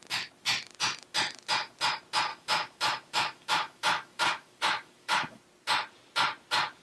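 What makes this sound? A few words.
hammer and punch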